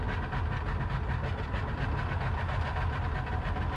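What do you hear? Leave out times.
Small fishing boat's engine running steadily under way, a loud drone with a fast, even pulse.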